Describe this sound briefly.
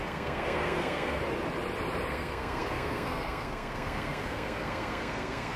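City street traffic.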